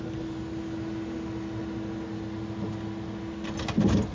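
Steady hum of the truck engine and timber-crane hydraulics, heard from inside the crane cab. Near the end come a few clicks and a heavy thump about four seconds in as the grapple sets a bundle of wooden crane mats down on the stack.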